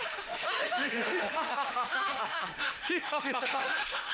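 Men laughing heartily together, several voices overlapping in loud, repeated bursts of laughter.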